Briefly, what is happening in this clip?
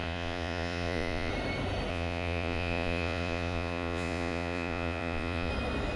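Jet engines of an Airbus A320-216, CFM56 turbofans, heard as a steady rumble.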